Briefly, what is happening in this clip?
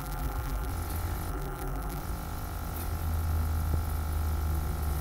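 Steady low machine hum with a faint, even, water-like hiss, from a small motor running in the room.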